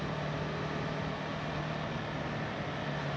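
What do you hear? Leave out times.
Husqvarna Svartpilen 401's single-cylinder engine running at a steady cruise, with a constant rush of wind and road noise.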